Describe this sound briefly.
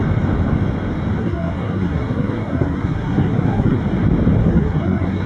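Wind buffeting the microphone over the low, steady rumble of a freight train of empty flatcars rolling past on a far track.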